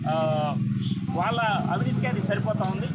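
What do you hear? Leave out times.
A steady low engine drone of a motor vehicle running, heard under a man talking.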